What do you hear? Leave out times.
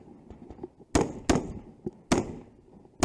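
Semi-automatic AR-style carbine firing fast pairs and strings of shots, one after another.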